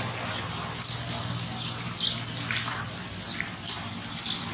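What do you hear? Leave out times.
Small birds chirping.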